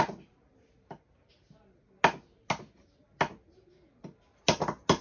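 Cleaver chopping raw chicken on a round wooden chopping block: about eight sharp, irregular chops, with three in quick succession near the end.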